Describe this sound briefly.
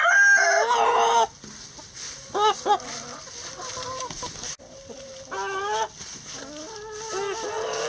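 Backyard chicken flock clucking softly while foraging.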